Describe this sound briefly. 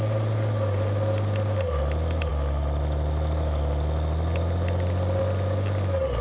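Timberjack 460 skidder's diesel engine heard close up at its exhaust stack, running loud at high revs.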